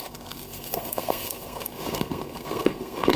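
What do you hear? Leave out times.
Mouthfuls of frost being bitten and chewed close to the microphone.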